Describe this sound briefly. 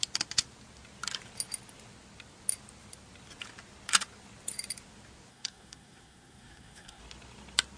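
Light, irregular clicks and taps of small plastic and metal parts being handled as a pocket cassette Walkman is taken apart.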